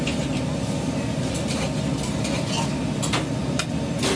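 Steady low rumble of a kitchen with karahi woks on high-flame gas burners, with a long metal ladle clinking and scraping against a steel wok about nine times.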